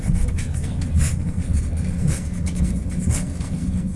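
Running noise of the Afrosiyob high-speed electric train heard inside the passenger carriage: a steady low rumble with a hiss that swells briefly about once a second.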